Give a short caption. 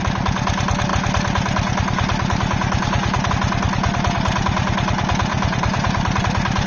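Yanmar TF65 single-cylinder diesel engine of a hand tractor running steadily under load in a flooded paddy.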